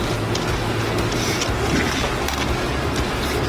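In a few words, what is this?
eating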